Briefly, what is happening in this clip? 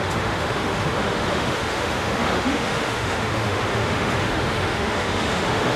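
Sea surf washing steadily over the rocky shore, a continuous even rush.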